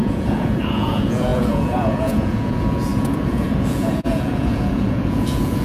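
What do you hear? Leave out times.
An Oslo Metro train in motion, heard from inside the carriage: the steady rumble of wheels and running gear on the rails.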